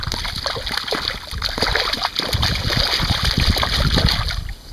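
A hooked brown trout thrashing at the water's surface beside the boat: a dense run of splashing and spattering that stops near the end.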